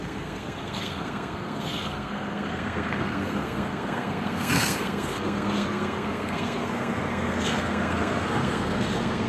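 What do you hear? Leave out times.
Heavy goods truck's diesel engine running at low speed as the loaded truck pulls along and turns, a steady low drone with road traffic noise. A few short sharp sounds cut through it.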